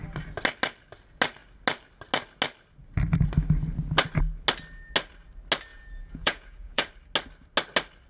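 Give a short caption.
A string of dozens of pistol shots fired in quick pairs and short bursts, with brief pauses between groups as the shooter moves and changes targets.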